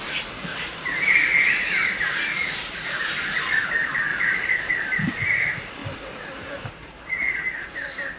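Small birds chirping in quick repeated trills, in two runs with a pause of about a second between them. Under them, soft scraping of hands smoothing wet mud.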